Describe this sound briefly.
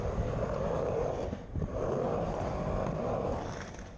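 Skateboard wheels rolling across a vert ramp in repeated passes, each swelling and fading as the board goes up and down the transition, with a few sharp clacks of the board.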